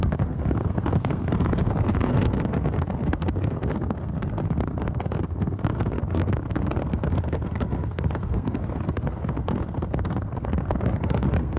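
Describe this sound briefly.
Steady wind and road noise from a fast-moving vehicle, air buffeting the microphone in a constant low rush.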